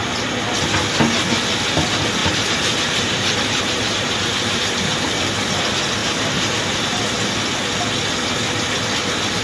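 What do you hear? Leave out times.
Kitchen tap running steadily into the sink, with a few short clinks and knocks of kitchenware now and then.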